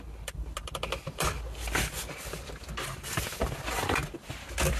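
Trim clips snapping out of a Tesla Model S steering wheel as the airbag and trim unit is pried and pulled free: one sharp snap about one and a half seconds in, then a few softer clicks near the end.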